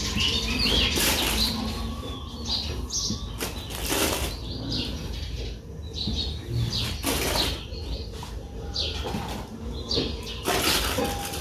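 Aluminium foil crinkling and rustling in short bursts as marinated chicken pieces are moved and pressed onto it in a steel pot. Birds chirp in the background.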